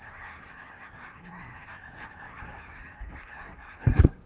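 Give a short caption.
A large flock of geese honking and calling in a dense, continuous chorus. A few sharp low thumps cut in.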